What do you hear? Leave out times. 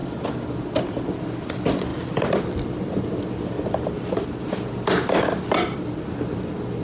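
Clear plastic tarantula enclosure and its vented plastic lid being handled: scattered light clicks and knocks of plastic.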